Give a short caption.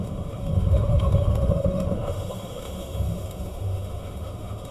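Underwater recording of scuba regulator exhaust bubbles.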